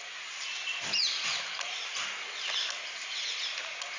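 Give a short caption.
Black-rumped flameback woodpeckers pecking at food on a ledge.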